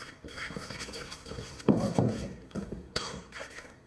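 A spoon scraping and clinking against a stainless steel kadai while rice flour is mixed into just-boiled water to form a dough. Irregular stirring strokes, with a dull knock about two seconds in and a sharp clink about a second later.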